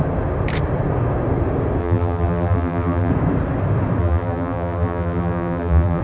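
Boeing 747-400F freighter's four jet engines running at low thrust while taxiing, a steady low rumble. Two brief high-pitched chirps cut through it, about half a second in and near the end.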